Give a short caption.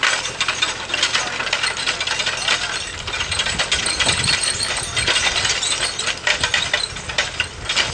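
Continuous dense clinking and rattling of metal from horse-drawn farm equipment at work, a fast clatter of many small knocks.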